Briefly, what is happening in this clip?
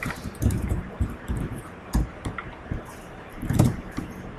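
Scattered light clicks and knocks, such as computer mouse clicks and desk handling, over a faint background hum.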